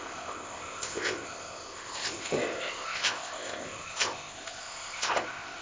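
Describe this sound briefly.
Fresh taro stems and leaves being cut against an iron bonti blade.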